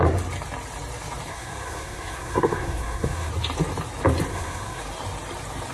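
Hot oil sizzling steadily as egg-battered tortilla pieces fry in a pan, with a few sharp knocks; the loudest come just after the start and about four seconds in.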